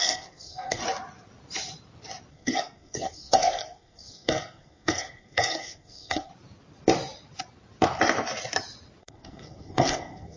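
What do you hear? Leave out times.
Spoon scooping and stirring ground cardamom powder in a bowl, scraping and knocking against the bowl in an irregular series of short clicks and scrapes.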